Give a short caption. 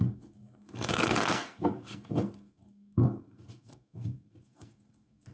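A deck of tarot cards being shuffled by hand.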